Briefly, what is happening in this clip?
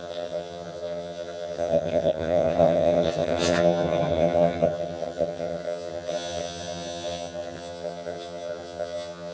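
Scuba diver breathing through a regulator underwater.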